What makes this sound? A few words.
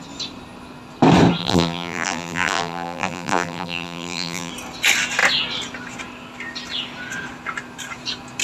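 rooster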